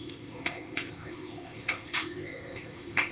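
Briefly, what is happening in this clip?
Metal spoon clinking against a ceramic bowl while stirring powdered coconut milk into hot water to dissolve it: about seven irregular sharp clinks over a faint steady hum.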